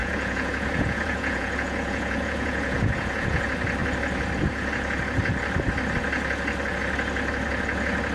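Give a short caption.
A steady mechanical hum with several fixed tones that does not change throughout, with a few faint clicks here and there.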